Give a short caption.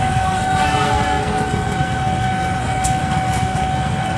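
Diesel-electric locomotive running as it shunts, with a steady engine rumble and a steady high whine.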